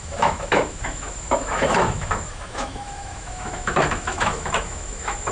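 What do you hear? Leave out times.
Irregular knocks, clatters and rustles of sheep being handled in a raised wooden slatted pen: hooves and bodies bumping the wooden slats.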